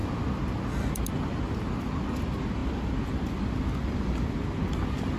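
Outdoor street ambience at a busy city road junction: a steady rumble of passing traffic that cuts in suddenly a moment in, with two short high clicks about a second in.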